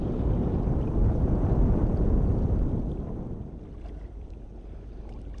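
Wind buffeting the microphone over open, choppy water, a heavy low rush that is loud for about the first three seconds and then eases off.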